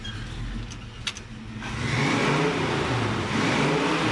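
Chevrolet 348 W-series V8, just rebuilt with new rod bearings, idling and then revved hard about one and a half seconds in, rising and falling a couple of times: a first hard run to see whether the new bottom end holds up.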